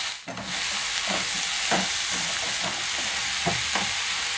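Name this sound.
stir-frying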